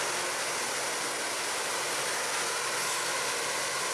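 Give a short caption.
Loram rail grinder working along the track: a loud, steady grinding noise from its grinding stones on the rail, over a low diesel engine drone, growing slowly louder as the train comes closer.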